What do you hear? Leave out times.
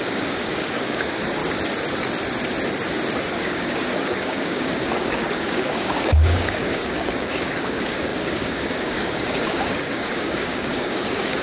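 Shallow river water running steadily over stones close to the microphone.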